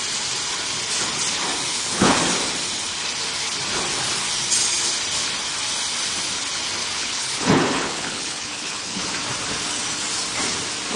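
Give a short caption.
Metalworking factory floor noise: a steady machine hiss with a few sharp, loud metallic clanks.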